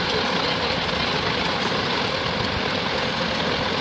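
Steady background rumble and hiss, unchanging throughout.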